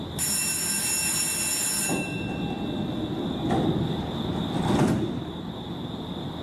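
JR East E233-series commuter train at a station platform as its doors close: a high steady signal tone for under two seconds, then two louder thumps about a second apart.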